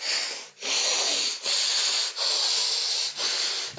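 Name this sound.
breathing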